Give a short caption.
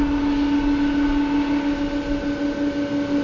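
Jet aircraft engine noise at an airport: a steady droning hum over a low rumble.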